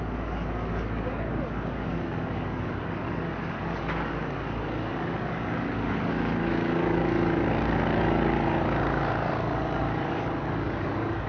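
Busy city street: steady traffic engine hum under crowd noise and passers-by's voices, swelling for a couple of seconds past the middle.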